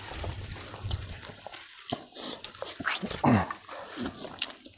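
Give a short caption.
Close-up eating sounds of a man eating chicken curry and rice by hand: wet chewing, lip-smacking and small clicks.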